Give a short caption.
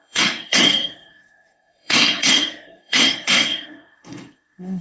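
Hammer blows on the steel wheel hub of a Yamaha Tri-Moto's rear axle, driving the hub off the splined axle shaft, each strike ringing like struck steel.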